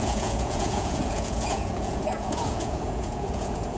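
Citybus bus in motion, heard from on board: a steady low engine and road rumble with light rattling over it.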